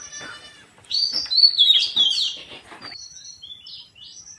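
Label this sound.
parakeet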